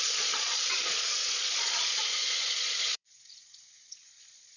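Sliced onions, curry leaves and green chillies sizzling in hot oil in an aluminium pressure cooker, stirred with a steel spoon that scrapes and clicks against the pot. The sizzle cuts off abruptly about three seconds in, leaving a faint hiss with a few light ticks.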